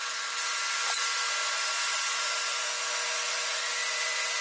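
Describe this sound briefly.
Table saw running, its blade cutting a wooden spindle that spins in a homemade copy-lathe jig. A steady machine whine, with a higher tone that shifts up and down a few times.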